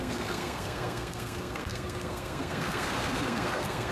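Indistinct chatter of many people in a large indoor hall, overlapping voices with no single clear speaker, with a few light knocks and a faint steady hum underneath.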